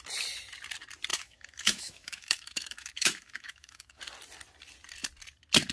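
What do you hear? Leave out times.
Small toy cars being handled and pushed about by hand.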